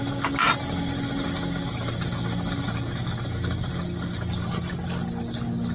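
Bong water bubbling steadily through matrix percolators in two glass water pipes as vapour is drawn through both at once, cutting off near the end. A single sharp click about half a second in is the loudest sound.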